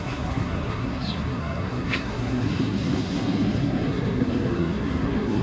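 Steady low vehicle rumble with a faint steady hum, outdoors, and a single sharp click about two seconds in.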